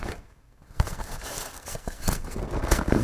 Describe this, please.
Sound effects > Objects / House appliances
Yo these matches sounds are LIT (reverb)
A series of lighting a wooden match, whipping it or blowing it out, and quenching it into a small bowl of water. I included lighting a candle twice for good measure. This is the wet, with-reverb sound.
blow-out, candle, lit, matches, matchstick, pyromania, wooden-matches